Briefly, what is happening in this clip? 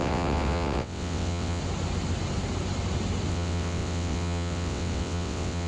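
Steady hum of idling diesel coaches: first inside the coach cabin.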